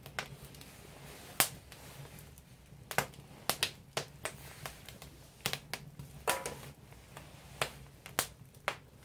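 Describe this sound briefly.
Firewood burning in an agungi, a traditional Korean firebox, crackling with irregular sharp pops.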